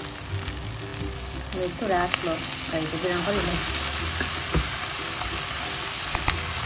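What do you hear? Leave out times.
Meat and onions sizzling as they fry in a non-stick wok, with a steady hiss, while a plastic spatula stirs and scrapes the food around the pan at intervals.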